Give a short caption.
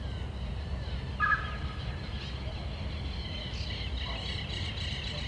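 Outdoor ambience of birds calling and chirping over a steady low rumble.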